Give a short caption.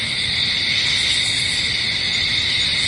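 Steady night-time chorus of crickets, a continuous high chirring that doesn't change.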